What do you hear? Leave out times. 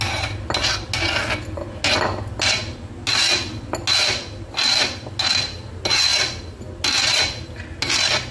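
A steel spoon scraping crushed bird's eye chilli and shallot paste off a stone grinding slab.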